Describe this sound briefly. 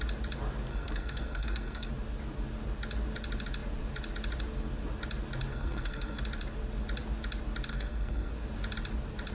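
Laptop keyboard keys being struck in fast touch-typing: quick runs of light key clicks broken by short pauses.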